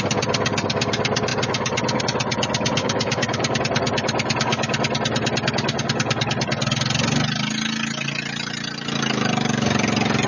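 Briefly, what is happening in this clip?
Small engine of a motorized outrigger boat running steadily under way.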